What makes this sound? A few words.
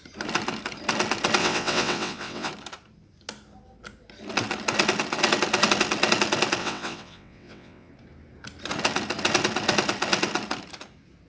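sewing machine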